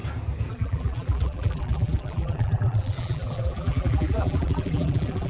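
A vehicle engine running close by with a steady low pulsing note that grows louder over the seconds, amid street noise and brief nearby voices.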